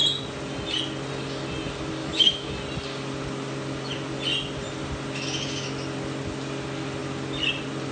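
Lovebirds giving short, sharp high chirps every second or so, the loudest about two seconds in. Under them runs a steady low mechanical hum.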